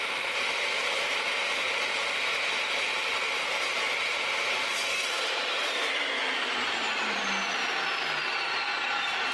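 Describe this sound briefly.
Makita LC1230 cold-cut metal chop saw running and slicing through a half-inch by inch-and-a-half bar of mild steel: a steady high whine over a rasping cut.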